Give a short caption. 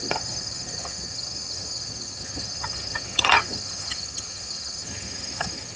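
Steady high chirring of insects, with a few sharp knocks and clicks.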